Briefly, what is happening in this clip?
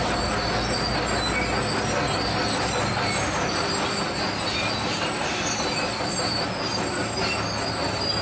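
Small crawler bulldozer working: its diesel engine runs steadily under load while the steel tracks squeal and clank over crushed rock fill.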